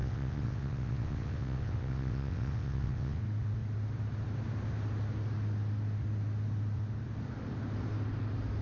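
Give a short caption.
Aeroprakt A22 ultralight's engine and propeller droning steadily in flight, heard from a wing-mounted camera with heavy wind rush over the microphone.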